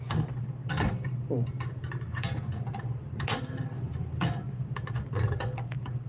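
Irregular metallic clicks and clinks of stainless-steel dish rack parts being handled and fitted together, the wire tray and small screws tapping against the chrome frame. A few louder clinks ring briefly, one about three seconds in and another near the end.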